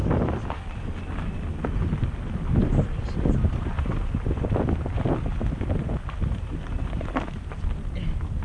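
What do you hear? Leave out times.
Wind buffeting a microphone held outside a moving car's window, with the car's tyres crunching over a gravel road.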